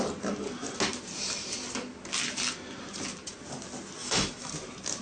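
Cardboard box flaps and the packaging inside rustling, crackling and scraping as a large shipping box is unpacked by hand, with one sharp snap about four seconds in.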